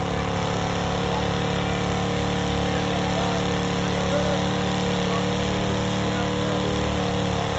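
Pickup truck engine running steadily, without revving, as the truck crawls through a mud pit.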